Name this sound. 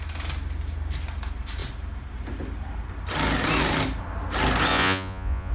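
cordless screwdriver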